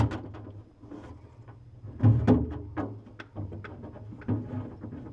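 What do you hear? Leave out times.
Irregular plastic clicks, knocks and scraping as a GE refrigerator's replacement evaporator fan motor and its wiring quick-connect plug are worked by hand into a tight plastic mount, over a steady low hum.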